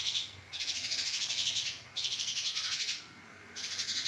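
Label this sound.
sparrow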